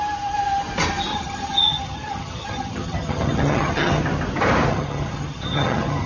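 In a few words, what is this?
steam shovel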